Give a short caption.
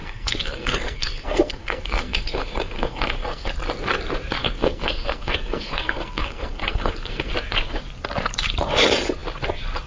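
Close-miked chewing of thick spicy noodles and shrimp, a steady run of wet mouth clicks, with several louder slurps or bites along the way.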